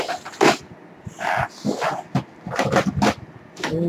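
Plastic DVD and Blu-ray cases knocking and clattering together, with rustling, as they are dug out of a box: irregular sharp knocks with a few louder ones in the first second.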